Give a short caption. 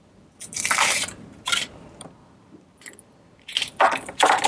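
Foil wrapper crinkling and tearing as it is peeled off a Kinder Surprise egg, and the thin hollow chocolate shell cracking apart, in scattered bursts of crackling.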